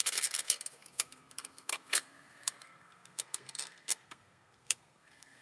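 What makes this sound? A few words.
metal parts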